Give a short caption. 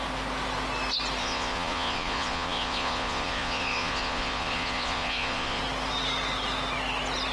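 Bushveld birds calling and chirping: many short, scattered chirps, with a few sharper calls standing out, over a faint steady hum.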